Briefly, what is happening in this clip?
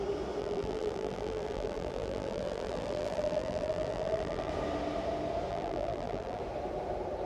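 R151 metro train pulling out of the platform: a steady electric whine.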